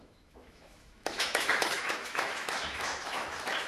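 Audience applauding, breaking out suddenly about a second in after a short quiet pause.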